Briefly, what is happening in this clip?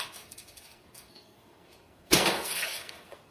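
A bat smashing a flat-screen TV.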